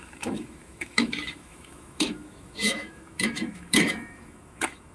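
Wire spider strainer tapping and clinking against a steel wok while fried fish crackers are lifted out of the oil: about seven irregular sharp metallic taps, some ringing briefly.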